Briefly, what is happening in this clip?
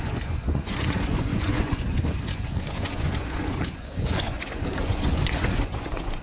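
Mountain bike riding fast down a dry dirt trail: wind buffeting the camera microphone over the rumble of the tyres on the loose surface, with frequent knocks and rattles from the bike over bumps.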